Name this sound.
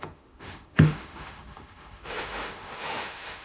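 paper napkin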